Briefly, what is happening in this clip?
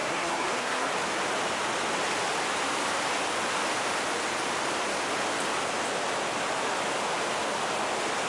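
Fast mountain river, the upper Ganges, rushing loudly and steadily over rocks.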